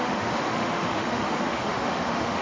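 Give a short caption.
MARC bilevel commuter train standing at the platform with a loud, steady running noise.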